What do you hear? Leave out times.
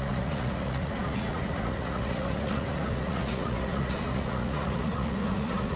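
Diesel locomotives running light, engines droning steadily as they roll past, with irregular metallic clicks of wheels over rail joints and points.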